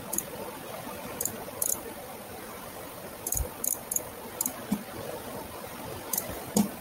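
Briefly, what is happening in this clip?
Computer mouse clicking: about a dozen short, sharp clicks, some in quick pairs, scattered over near silence.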